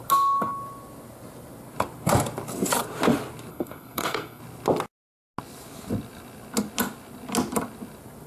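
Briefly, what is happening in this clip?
Clicks, taps and small clinks of a glass preamp vacuum tube being handled and worked into its socket on an amp circuit board, over a steady low hum.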